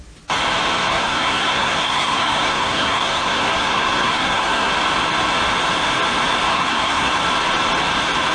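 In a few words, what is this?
heat gun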